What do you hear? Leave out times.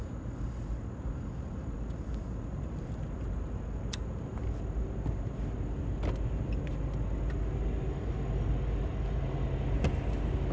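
A steady low motor-like rumble with a faint hum, slowly growing louder.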